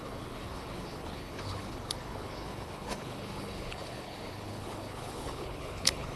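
Shallow riffle of a small trout stream running steadily over stones. A light click comes about two seconds in and a sharper one about six seconds in.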